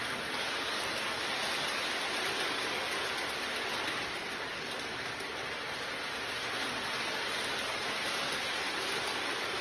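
Steady rainfall hiss, even and unbroken.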